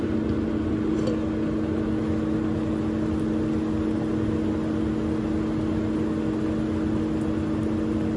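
Induction cooktop heating a pot: a steady electrical hum with a few pitched tones over the constant whir of its cooling fan.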